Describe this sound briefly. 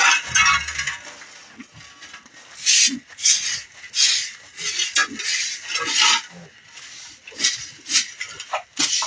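Large White boar pig snuffling and rooting at a concrete floor.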